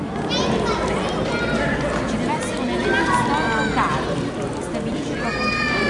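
Outdoor ambience of a paved town square: distant voices and children's calls over a low steady rumble.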